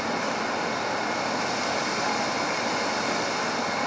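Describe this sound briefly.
Steady, even background hiss of room tone, with no distinct sounds; no bell or other strike is heard.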